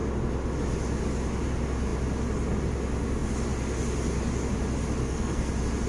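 Trailer truck's diesel engine running at cruising speed, heard inside the cab as a steady low rumble, with tyre and rain hiss from the wet road.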